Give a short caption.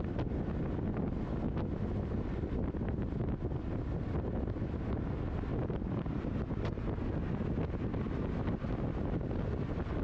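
Steady wind rushing over the microphone, mixed with the road noise of a car travelling at freeway speed.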